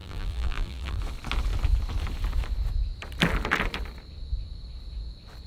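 Footsteps on grass with the light rattle of a carried bundle of thin dry poles, then the bundle dropped onto the ground with a short clattering crash about three seconds in. A steady high insect drone runs underneath.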